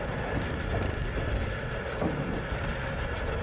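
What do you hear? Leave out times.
Train rolling past close by on the rails.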